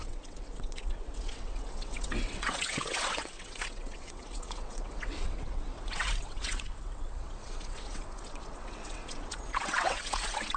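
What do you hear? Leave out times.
Hands scooping wet mud and water from a shallow ditch and slapping it against the base of a stick dam.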